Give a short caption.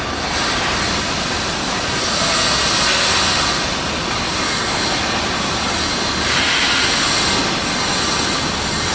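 EH200 electric freight locomotive moving very slowly with a train of tank cars.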